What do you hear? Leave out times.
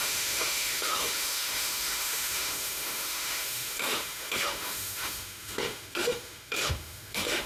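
Squid pieces sizzling in a hot wok with curry paste.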